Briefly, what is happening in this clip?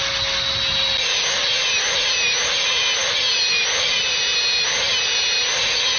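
Electric angle grinder running at speed with a steady whine.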